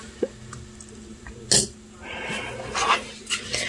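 A tea light in its metal cup is dropped into a glass votive holder, giving one sharp click a little under two seconds in, with a fainter tap before it and soft handling noise after.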